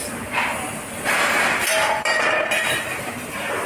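Metal spoon scraping and clinking against a stainless steel pan as cooked dal is scraped out, with a few sharp metal-on-metal clanks.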